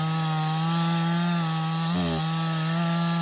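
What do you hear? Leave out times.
Petrol chainsaw running steadily under load while cutting through a large log.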